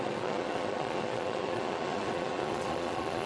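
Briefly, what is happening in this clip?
Inside an EP2D electric multiple unit running at speed: a steady running noise of wheels on rail.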